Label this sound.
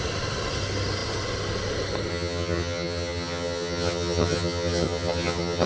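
stirring stick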